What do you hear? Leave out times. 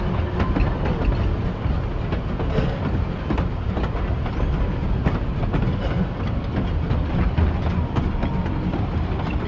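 1910 Vulcan 0-4-0 narrow-gauge steam locomotive and its train passing: a loud hiss of steam.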